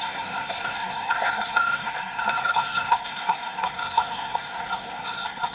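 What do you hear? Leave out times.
Bells on a grazing flock of sheep clanking irregularly.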